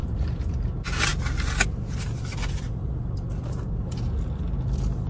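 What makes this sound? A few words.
food packaging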